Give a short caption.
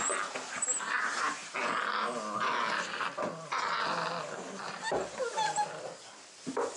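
A litter of Dogo Argentino puppies yelping and whining.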